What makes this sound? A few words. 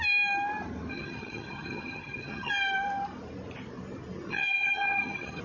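cat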